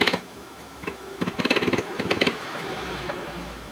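Small steel jeweller's hammer tapping rapidly on twisted brass wire laid on a steel bench block: runs of quick, light metallic taps, one right at the start and another from about one to two and a half seconds in.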